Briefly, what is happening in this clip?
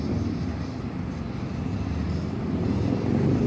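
An engine running and growing louder.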